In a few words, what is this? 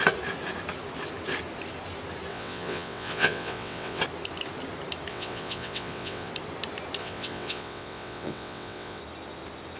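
hammer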